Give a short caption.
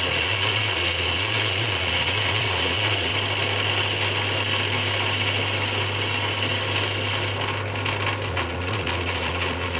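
Metal lathe running while facing a cast pulley blank: a steady motor hum with a thin high whine and hiss from the cut.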